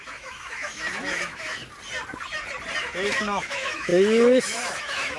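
A flock of broiler chickens clucking and chattering, with a few short, louder squawks. The loudest squawk comes about four seconds in, rising and then dropping.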